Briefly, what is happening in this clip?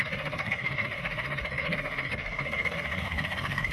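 Oil-fired 9-inch-gauge live steam locomotive running along the track at the head of a long, loaded passenger train: a steady, even mechanical rumble with no break or change.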